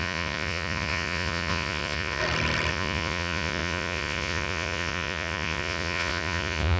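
Antique Farmall tractor's engine running steadily under load as it drags a weight-transfer pulling sled through dirt. About six and a half seconds in, the high hiss drops away abruptly and the engine note changes.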